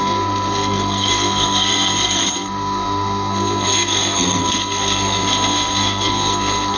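Bench grinder running with a steady hum while a dressing tool is fed across the face of its grinding wheel, dressing it: a harsh grinding hiss about a second in, and again for about three seconds from the middle on.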